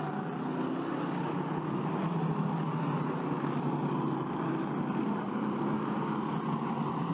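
Bomber-class stock cars racing past on a paved oval: several engines running hard at once, a steady loud blend of engine notes as the pack goes through the turn.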